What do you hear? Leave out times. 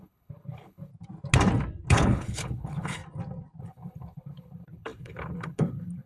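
A wet cake of copper sulfate crystals being worked out of a plastic beaker into a towel-lined bucket.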